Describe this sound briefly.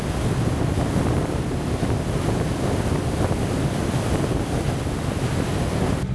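Steady wind buffeting on the microphone of a camera moving along a road, a dense low rumble.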